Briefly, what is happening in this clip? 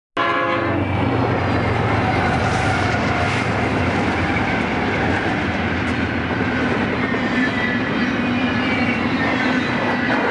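BNSF freight train passing close by: a loud, steady rumble of wheels on rail with clattering cars.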